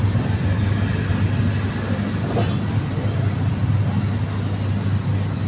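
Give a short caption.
Steady low rumble of motor vehicles running nearby, with a few short faint clicks.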